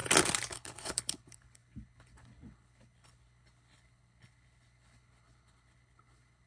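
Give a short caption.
Foil wrapper of a Panini Hoops trading card pack being torn open and crinkled, in two loud bouts.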